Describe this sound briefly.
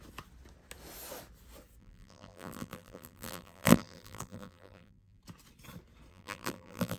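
A small cardboard box being handled and opened: rustling and scraping of the cardboard, broken by sharp clicks and taps as the tuck-in flap is worked.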